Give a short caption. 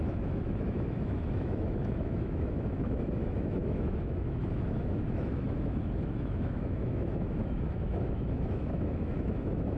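Steady, low road and engine rumble of a car being driven, an even noise with no distinct events.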